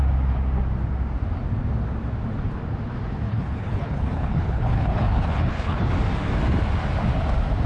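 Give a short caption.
City street traffic: cars driving through an intersection over a steady low rumble.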